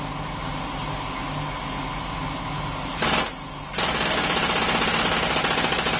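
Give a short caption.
Air impact wrench running on the motorcycle's fasteners.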